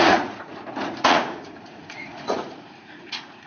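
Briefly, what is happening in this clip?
ZIL-164 dump truck tipping out a load of rock.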